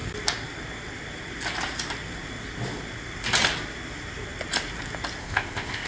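Scattered soft clicks and rustles, loudest a little past halfway, from a cat batting and biting a feather wand toy.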